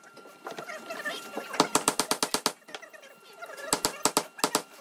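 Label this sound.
hammer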